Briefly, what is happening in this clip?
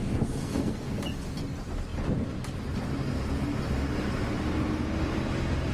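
Inside a Mercedes-Benz O-500M intercity bus on the move: the diesel engine running under road noise.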